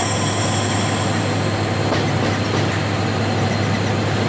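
Class 55 Deltic diesel locomotive heard from inside its cab while braking: a steady low engine drone. Right at the start a high-pitched brake squeal sets in suddenly and fades away over about two seconds. A few sharp clicks from the wheels on the track follow.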